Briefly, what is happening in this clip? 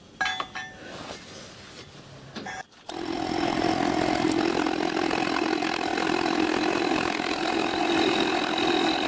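Heavy sawn steel tram-rail pieces being picked up and set down on a wooden bench, giving scattered knocks and clunks.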